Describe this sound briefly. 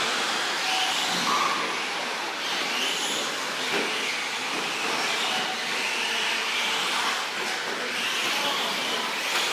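A pack of 1/10-scale electric 4WD short course RC trucks racing on dirt: motors whining up and down over and over as the trucks accelerate and brake, over a steady rushing noise.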